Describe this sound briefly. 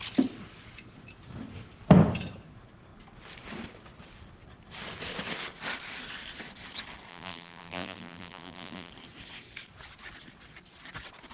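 Old grease being scraped and wiped out of a zero-turn mower's engine compartment with a plastic scraper and rags: scattered scraping, rubbing and clicks.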